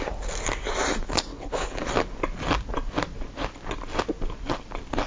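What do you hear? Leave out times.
Close-up crunchy biting and chewing of hard food, a dense run of crisp cracks and crunches.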